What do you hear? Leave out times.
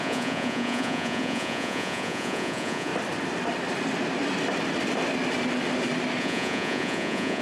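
SNCF passenger coaches behind a BB 26000 electric locomotive rolling past at close range, a steady rumble of wheels on rail with scattered clicks.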